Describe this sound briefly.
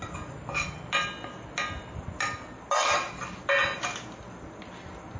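Stainless steel spoon and bowls clinking and scraping: a string of short metallic clinks as the spoon knocks powder out of one steel bowl into another.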